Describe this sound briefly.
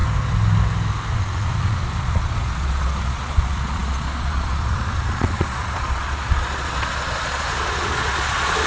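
Model BR 2-8-0 locomotive and its eight coaches running on garden railway track.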